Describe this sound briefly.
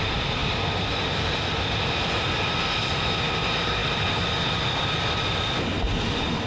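F-35B fighter jet's single turbofan engine running as the jet taxis close by.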